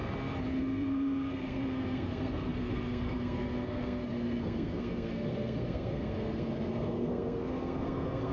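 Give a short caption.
Motorcycle engine running hard at speed over steady wind rush. Its pitch falls, climbs and falls again several times as the throttle opens and closes.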